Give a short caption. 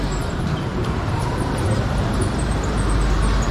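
Street traffic.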